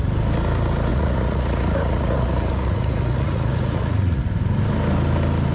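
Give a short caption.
Small motorcycle engine running steadily at low riding speed, a low even hum with a thin steady whine above it.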